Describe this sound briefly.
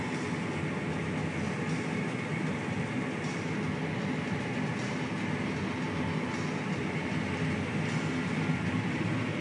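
Combine harvester running steadily under load as it harvests the standing crop, heard from inside the cab: a constant, dense machine drone of engine and harvesting mechanism.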